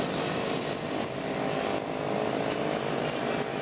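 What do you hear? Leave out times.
Vintage snowmobile engines running as a line of sleds drives past one after another, the engine note rising and falling as each sled revs and goes by.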